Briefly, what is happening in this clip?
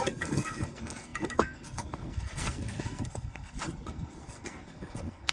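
Concrete blocks and mortar being set by hand: irregular sharp taps and knocks over steady outdoor background noise.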